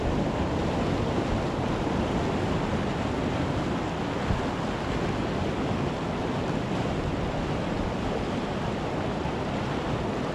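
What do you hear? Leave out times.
Whitewater rapids rushing and splashing around a kayak running them.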